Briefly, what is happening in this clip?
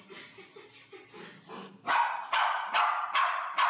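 A dog barking in bursts of several quick barks.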